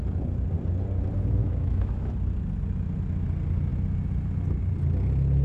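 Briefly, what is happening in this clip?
Car engines revving and accelerating away in turn, each engine note climbing and dropping several times.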